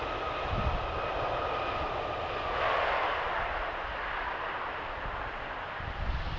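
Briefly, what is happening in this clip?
A Canadair CC-144 Challenger's jet engines whining on landing.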